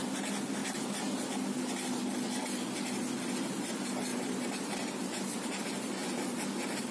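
Felt-tip marker writing on notepad paper: faint scratching of pen strokes, one after another, as words are written out.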